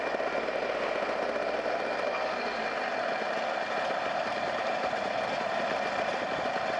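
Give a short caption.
Engine and road noise from a vehicle driving steadily along a road, with a constant high whine over it.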